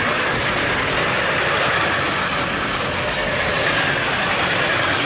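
Wagons of an intermodal freight train carrying containers and semi-trailers rolling past on the rails: a steady rush of wheel-on-rail noise. The end of the train goes by near the end.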